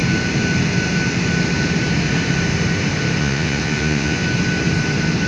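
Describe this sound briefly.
Steady cabin noise of a jet airliner in flight, heard from a window seat over the wing.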